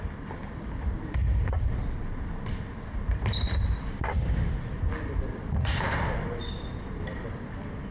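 Fencers' footwork thudding on a wooden sports-hall floor, with several sharp clashes of steel swords, some followed by a brief high ring, echoing in the large hall.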